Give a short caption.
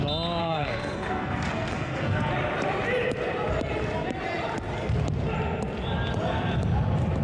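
Indoor soccer game on a wooden sports-hall court: distant player shouts and the thuds of the ball being kicked and bouncing, echoing in the large hall.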